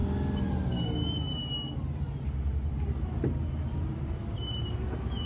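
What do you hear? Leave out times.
Boat engine running steadily with a low drone, its pitch slowly wavering.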